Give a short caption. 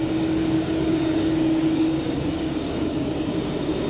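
Twin jet engines of an Airbus A330 airliner running at low taxi power as it rolls close past: a loud, steady drone with a constant hum.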